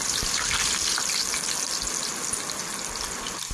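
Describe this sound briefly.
Frozen potato sticks deep-frying in hot oil in a wire basket, with a steady sizzling hiss and fine crackling.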